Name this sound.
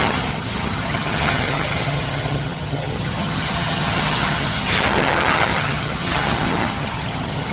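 waves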